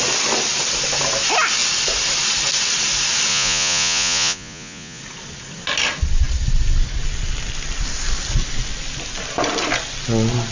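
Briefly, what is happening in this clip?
Thin-sliced beef brisket sizzling as it is laid onto a hot electric griddle with tongs, a steady hiss with scattered clicks and taps.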